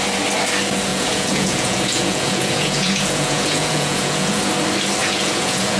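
Wooden spatula stirring a kazan of vegetable soup: soft liquid splashes and small scattered clicks, over a steady low hum.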